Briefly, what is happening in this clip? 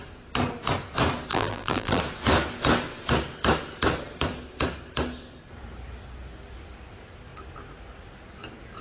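Steel hammer tapping a round steel pin into the face of a four-jaw lathe chuck body.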